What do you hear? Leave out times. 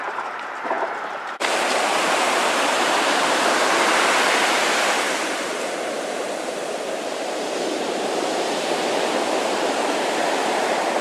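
Ocean surf breaking and washing up a sandy beach.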